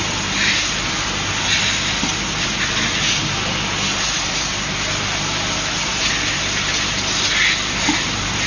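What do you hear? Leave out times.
Machine-shop noise from a robot-tended CNC lathe cell.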